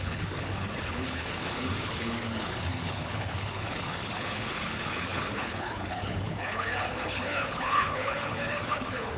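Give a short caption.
Engines of several demolition derby cars running loudly at once in the arena, a continuous low mechanical din.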